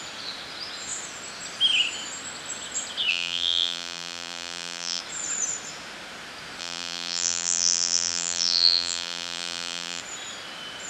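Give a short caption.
Small birds chirping and twittering in short, irregular calls over a faint steady hiss.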